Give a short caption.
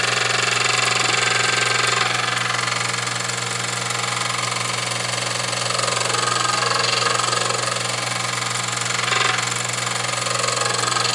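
Grinding wheel on a lathe grinding attachment running with a steady motor hum, grinding the radius on a small form tool. A hissing grind swells and eases repeatedly as the tool is worked against the wheel.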